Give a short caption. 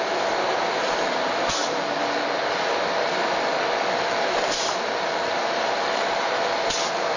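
Bottled-water carton packing machine running, with a steady machine noise and a constant hum.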